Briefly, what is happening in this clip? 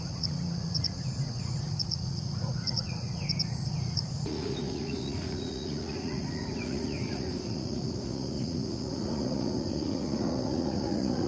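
Crickets and other insects chirring in a steady, high continuous drone, with a low steady hum underneath.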